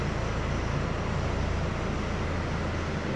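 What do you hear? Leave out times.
Fendt tractor's diesel engine running steadily with a deep rumble, loud and echoing in a machinery hall.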